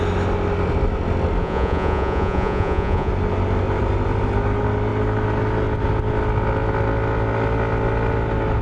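Motorcycle engine running steadily while climbing a hill, with a few steady engine tones over a haze of road noise. The engine note drops off about eight and a half seconds in as the bike slows.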